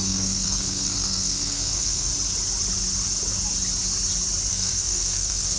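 Steady, high-pitched drone of a summer insect chorus, with a faint low hum underneath.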